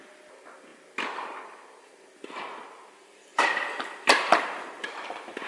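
A tennis rally: sharp racket strikes on the ball and ball bounces, each echoing through a large indoor hall, the loudest about four seconds in.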